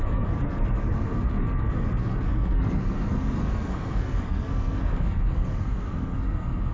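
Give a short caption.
Steady road and wind noise inside a moving car.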